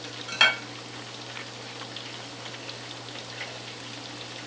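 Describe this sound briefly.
Battered chicken pieces deep-frying in hot oil, a steady crackling sizzle.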